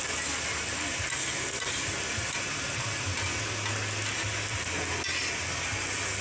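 Shredded kebab meat sizzling on a round flat griddle, a steady frying hiss, with metal tongs clicking against the hot plate a few times.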